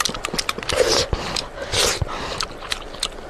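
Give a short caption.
Close-up eating sounds: lips smacking and a mouth chewing cooked fish, a quick irregular run of wet clicks and smacks.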